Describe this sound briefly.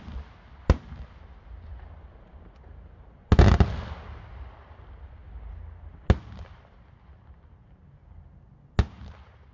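Aerial firework shells bursting: six sharp bangs.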